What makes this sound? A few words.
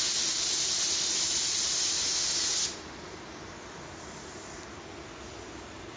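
spray gun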